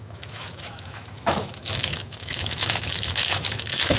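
Crinkling and tearing of a baseball-card pack's plastic and foil wrapper as it is torn open by hand. It starts about one and a half seconds in and comes in irregular crackles until just before the end.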